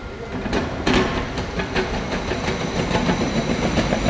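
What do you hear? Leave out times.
Low steady hum of the continuous rice-cooking machine.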